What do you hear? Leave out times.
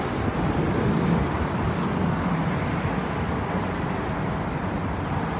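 Steady street traffic noise from passing cars.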